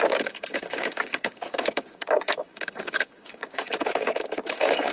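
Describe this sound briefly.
Irregular plastic clicks, rattles and scraping as an Acer Aspire 8920G laptop is taken apart by hand and its motherboard is worked loose and lifted out of the bottom case.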